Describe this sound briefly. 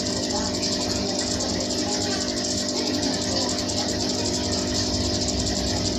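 Steady hum of aquarium pumps, the submersible filter and air bubbler running, with a continuous high-pitched hiss over it.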